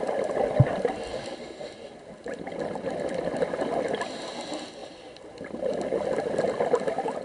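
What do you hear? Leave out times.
Scuba diver's breathing through a regulator underwater.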